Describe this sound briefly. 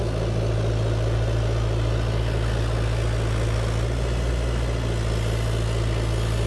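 Hydraulic pump of a large RC hydraulic excavator running steadily, a low even hum that shifts slightly in tone as the arm works.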